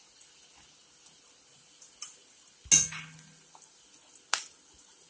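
Shallots and dried red chillies frying in oil in a steel kadai: a faint sizzle broken by a few sharp pops, with one louder knock about two and a half seconds in and a sharp click near the end.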